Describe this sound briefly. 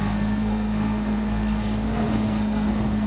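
Flatbed boom-crane truck's diesel engine running steadily to power the crane while it is worked, a constant drone with a slight waver in pitch over a low rumble.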